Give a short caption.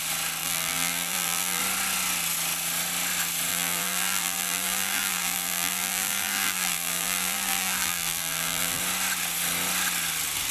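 Maruti Alto 800's three-cylinder petrol engine running roughly with a misfire, its note rising and falling unevenly as the idle hunts.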